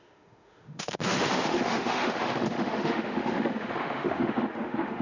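Close lightning strike: a sudden, very loud thunder crack about a second in, a second crack right after it, then a long crackling rumble.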